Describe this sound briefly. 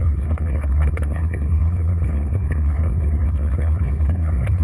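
Steady low rumble of wind buffeting and road noise picked up by a bicycle-mounted GoPro while riding.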